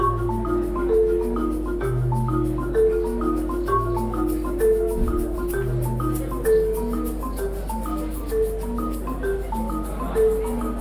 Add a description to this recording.
Bumerang band (Zagreb, HR), gig. You can hear marimbas and various percussion instrument in a medieval solid rock amphitheater with a wooden roof. recording setup:omni, Marantz PMD 620 - portable SD/SDHC card recorder